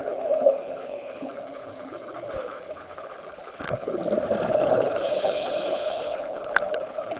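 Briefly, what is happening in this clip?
Underwater sound of a reef dive heard through the camera's waterproof housing.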